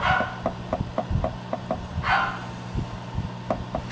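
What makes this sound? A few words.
dog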